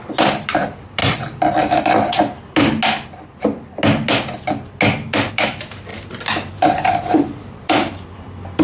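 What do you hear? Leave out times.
A hammer tapping a screwdriver used as a chisel, chipping excess cured granite-composite material off the drain opening of a sink in its fiberglass mold.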